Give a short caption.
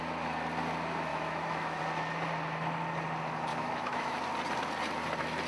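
Steyr CVT 130 tractor's diesel engine pulling hard at a steady pitch while ploughing.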